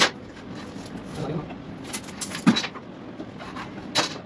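A wooden panel being shifted and set down on a table saw's steel top: about five short, sharp wooden knocks, the loudest just past halfway. The saw is not running.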